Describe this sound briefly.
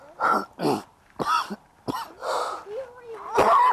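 A person coughing.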